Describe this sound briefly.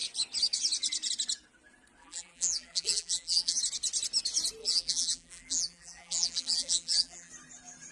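Olive-backed sunbird (sogon) singing.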